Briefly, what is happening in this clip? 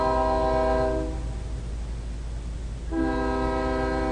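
BNSF freight locomotive's multi-chime air horn sounding the grade-crossing signal.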